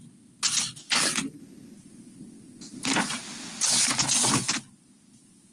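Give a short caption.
Several short bursts of rustling and clattering handling noise over a low steady hum, heard through a video-call microphone.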